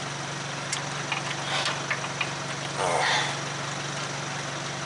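Grease gun coupler clicking and knocking against a suspension ball joint's zerk fitting as it is worked onto the fitting, a few sharp metallic clicks over a steady low mechanical hum.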